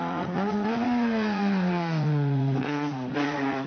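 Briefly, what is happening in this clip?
Fiat Cinquecento slalom car's engine revving hard, its pitch climbing and falling again and again as the car brakes and accelerates through a chicane.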